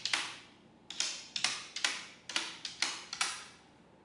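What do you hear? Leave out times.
A child typing on a compact Logitech K480 Bluetooth keyboard.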